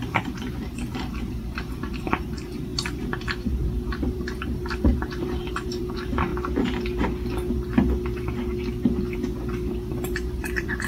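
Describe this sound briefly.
A cat eating, recovering from tooth extractions for stomatitis: faint, irregular chewing and mouth clicks, sometimes several close together, over a low steady hum.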